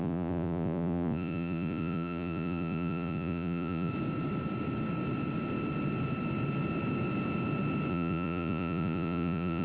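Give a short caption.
Steady roar of airflow and engines inside an RAF Voyager tanker aircraft in flight.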